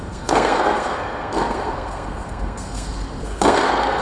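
Tennis racket striking the ball twice, hard and sharp: a serve about half a second in and another shot near the end. Each hit is followed by a ringing echo off the indoor hall. Fainter hits and bounces from the far end of the court fall in between.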